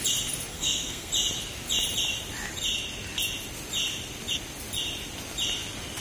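A high chirp, each about a third of a second long, repeating evenly about twice a second, over low steady background noise.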